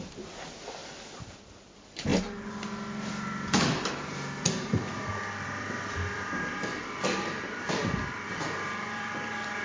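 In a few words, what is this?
elevator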